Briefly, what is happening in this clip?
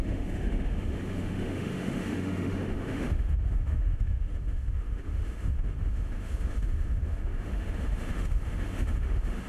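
Kubota DC-70 combine harvester running steadily under load as it cuts and threshes rice: a continuous low engine drone with the whir and hiss of the cutting and threshing machinery.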